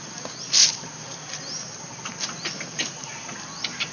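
Dry fallen leaves crackling as a young macaque moves through them: one loud crunch about a second in, then a scatter of sharp clicks. Under it runs a steady high-pitched hum with short rising chirps.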